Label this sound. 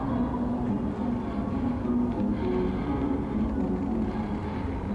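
siren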